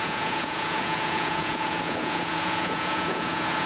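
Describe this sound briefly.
Boat engine running steadily under heavy wind on the microphone and a broad rush of water.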